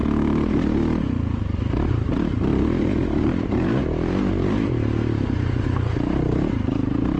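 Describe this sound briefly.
Yamaha dirt bike engine under load on a woods trail, heard on board; the revs keep rising and falling with the throttle, with a few brief dips.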